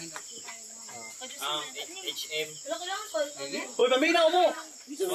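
Steady high chirring of crickets throughout, with people's voices talking over it, loudest a little before the end.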